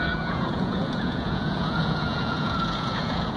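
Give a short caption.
Steady outdoor background noise.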